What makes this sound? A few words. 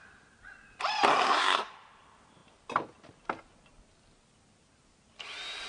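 drill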